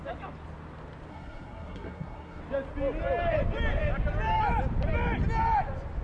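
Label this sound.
men shouting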